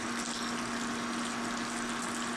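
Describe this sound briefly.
Fettuccine in butter and a splash of pasta cooking water simmering faintly in a stainless steel pan, stirred with a wooden spoon that gives a few soft taps, over a steady low hum.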